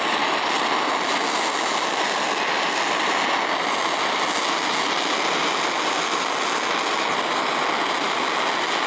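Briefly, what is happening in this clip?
Handheld propane torch burning with a steady hiss while its flame chars the surface of a wooden spoon.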